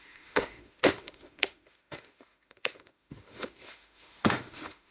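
Irregular knocks and clicks from a plastic tackle box of fishing hooks being handled, about half a dozen sharp taps with quiet between them.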